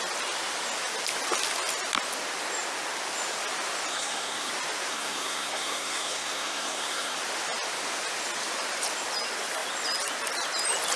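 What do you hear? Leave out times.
Shallow river water flowing over stones, a steady rush.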